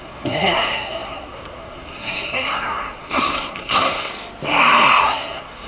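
A person's breathy vocal sounds: about five short, noisy breaths, gasps and sniffs in a row, the loudest near the end.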